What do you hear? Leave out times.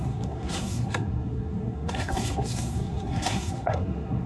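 Pages of a glossy photobook being handled and turned.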